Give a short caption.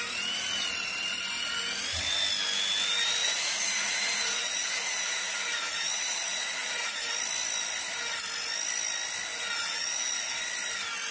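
Electric straight-thread rebar socket wrench with a 2400 W motor running with a high whine.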